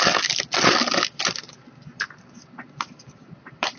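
Foil wrapper of a trading card pack torn open, crinkling loudly in two bursts over about a second and a half, then a few light clicks as the cards are handled.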